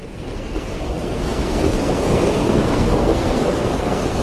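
Ocean surf washing against the rocks of a jetty, swelling over the first couple of seconds and then holding steady, with some wind.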